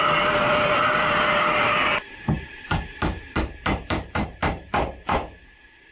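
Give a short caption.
Domino loose-tenon joiner cutting mortises in window-frame stock.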